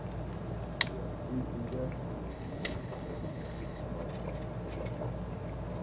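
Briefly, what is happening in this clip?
A person quietly chewing a mouthful of donut topped with shaved chocolate, over a steady low hum.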